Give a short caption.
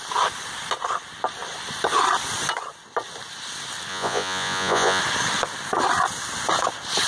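Chicken curry simmering and sizzling in a steel frying pan over a wood fire, with a metal ladle stirring and scraping the pan and many sharp clicks and crackles.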